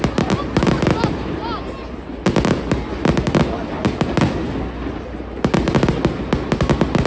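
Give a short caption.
Aerial fireworks going off.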